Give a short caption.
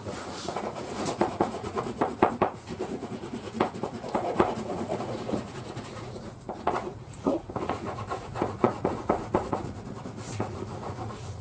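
Wax crayons scribbling on paper, many quick irregular rubbing strokes from two people colouring at once.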